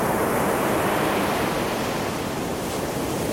Donghe Township, Taitung County - Sound of the waves
In the beach, Sound of the waves, Very hot weather
Zoom H2n MS+ XY